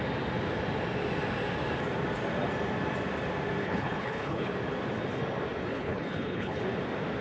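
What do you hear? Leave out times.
Railway station ambience.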